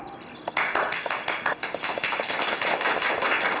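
A small group of people clapping in applause, starting under a second in as a quick, dense patter of many hands.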